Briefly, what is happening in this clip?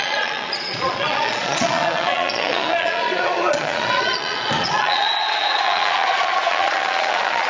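Volleyball rally in a gymnasium: the ball struck and hitting the floor in sharp knocks, with players and spectators shouting throughout, all echoing in the hall.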